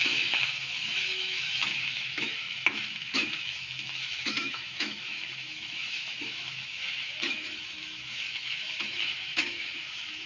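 Potato pieces frying in oil in a steel kadhai, with a steady sizzle, while a spoon stirs them and repeatedly scrapes and taps against the pan.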